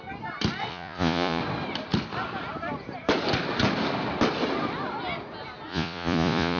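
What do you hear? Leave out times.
Aerial fireworks display: shells launching and bursting overhead in a rapid, irregular string of loud bangs and crackles, dozens of reports through the whole stretch.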